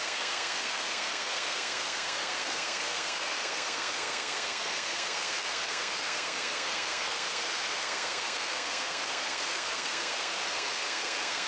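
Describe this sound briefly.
Intense, constant rain falling on mango, papaya and other trees: a steady, even hiss with no let-up.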